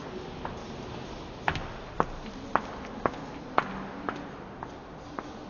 In an abbey in Caen, Normandy, people visiting and walking, recorded with Zoom H6